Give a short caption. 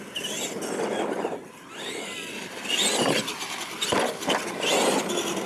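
Radio-controlled monster truck driving hard on a dirt track, its motor and drivetrain whining up and down with the throttle, with several sharp knocks from jump landings and hits.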